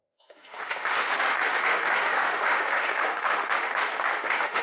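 Audience applauding, starting about half a second in and building quickly to a steady, dense clapping.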